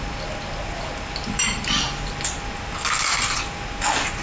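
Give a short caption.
Eating at the table: a spoon tapping and scraping on a plate.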